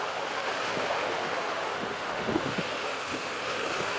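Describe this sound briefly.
Sea waves washing and breaking against the concrete tetrapods of a breakwater, a steady surf wash, with wind buffeting the microphone.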